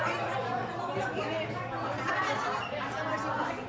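Background chatter: several people talking at once, overlapping and continuous, with no single voice standing out.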